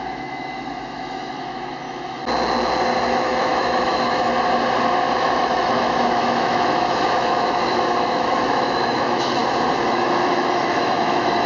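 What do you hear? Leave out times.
Metra commuter train passing close at speed, headed by two diesel locomotives: engine noise mixed with the rumble and hiss of wheels on rail and several steady tones.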